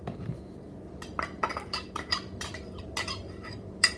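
A spoon clinking and scraping against a small glass bowl while scooping out dressing: a quick, irregular run of light clicks, with a sharper tap near the end.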